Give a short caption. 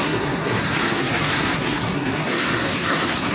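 Freight cars of a long train rolling past at track speed: a loud, steady clatter and rumble of steel wheels on rail.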